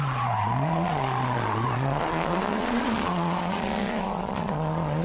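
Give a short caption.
Rally car engine at speed, its revs rising and falling again and again as it shifts up and brakes for corners.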